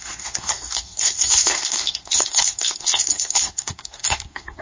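Foil wrapper of an Upper Deck hockey card pack crinkling in quick, irregular crackles as it is handled and picked open at its top seam by hand.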